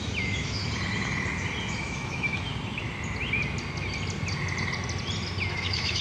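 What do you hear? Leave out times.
Outdoor ambience of many birds chirping and calling, with a steady low hum underneath.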